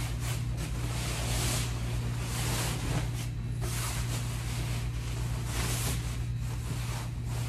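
Fabric mattress cover rustling and sliding as it is pulled and bunched off a vinyl-covered mattress, in uneven surges with brief pauses, over a steady low hum.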